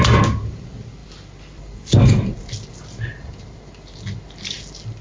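Canned tuna turned out of its tin into a glass bowl: two short wet plops as it drops in, the first with a light knock of tin on glass. After that, faint squishing as the tuna is crushed into crumbs by hand.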